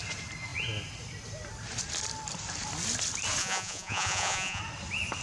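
A macaque gives a loud, wavering squeal right at the start. Dry leaf litter then crackles and rustles as the monkeys scramble through it, while short high chirps repeat several times.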